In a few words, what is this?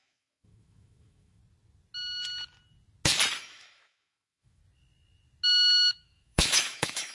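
rifle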